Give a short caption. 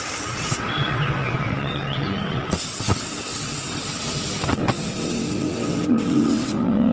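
Compressed air hissing from a blow-gun nozzle in spells as the automatic transmission valve body is blown clean.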